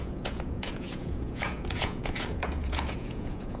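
Tarot cards being shuffled and handled by hand: a run of irregular soft clicks and snaps of card against card.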